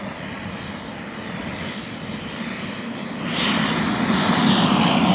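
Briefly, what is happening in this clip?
Single-engine floatplane on amphibious floats making a low pass.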